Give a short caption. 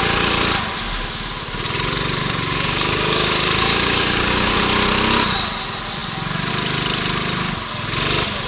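Go-kart engine heard from on board during a racing lap, revving up on the straights and dropping off each time the throttle is lifted for a corner, several times over.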